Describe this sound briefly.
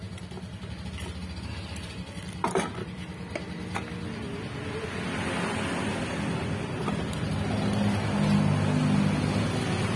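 Scattered metal clicks and clacks as the scooter's rear driven pulley and clutch assembly is worked and pressed onto the CVT shaft.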